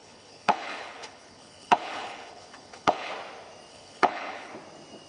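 Four sharp knocks, evenly spaced a little over a second apart, each followed by a brief rustling tail.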